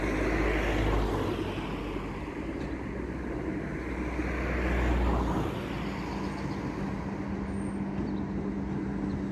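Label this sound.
traffic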